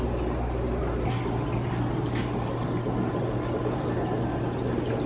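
Steady running and trickling water from the aquariums' filtration, a continuous hiss with a low hum underneath.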